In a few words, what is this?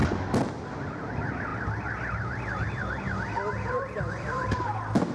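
fireworks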